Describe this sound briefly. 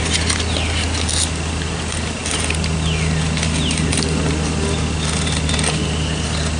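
Gerber Bear Grylls Ultimate Pro knife shaving curls down a stick to make a feather stick: irregular short scraping strokes of the blade on wood.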